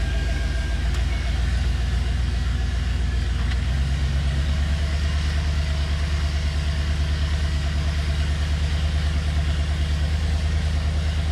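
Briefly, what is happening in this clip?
Chevrolet Silverado pickup's engine idling steadily, a deep even hum.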